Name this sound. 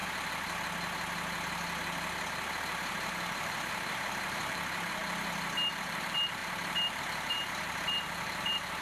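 forklift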